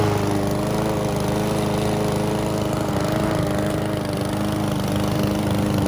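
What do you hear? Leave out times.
PowerSmart 170cc single-cylinder gas lawn mower engine running at a steady speed while cutting grass.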